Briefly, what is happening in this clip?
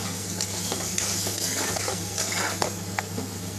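Curry of chicken tikka pieces and base gravy sizzling in a frying pan while it is stirred, a metal utensil scraping and clinking against the pan throughout.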